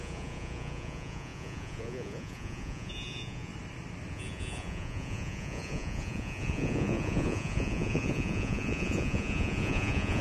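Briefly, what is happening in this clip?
Busy street traffic: a steady rumble of motorcycles and other vehicles, with short horn toots and voices in the background.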